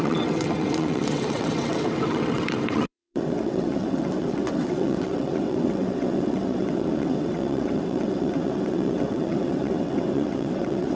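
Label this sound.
boat motor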